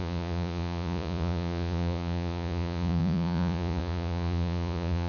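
Steady low rumble of room noise, with one brief low hum about three seconds in.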